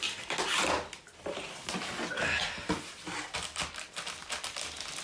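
Cardboard box flaps being pulled open and handled, with irregular scraping, rustling and small knocks. The loudest scrape comes about half a second in.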